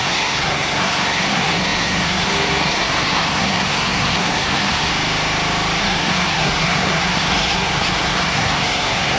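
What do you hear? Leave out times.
Lombardini LD325 single-cylinder air-cooled diesel engine of a generator running loud, with only a resonator in place of a muffler.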